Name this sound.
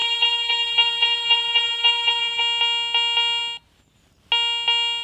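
metal detector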